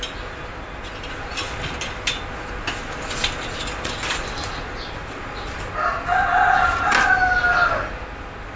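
A rooster crows once past the middle, a single call of about two seconds that dips in pitch at its end. Faint scattered clicks and taps sound around it.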